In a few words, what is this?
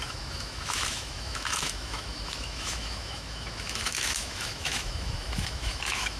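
vegetation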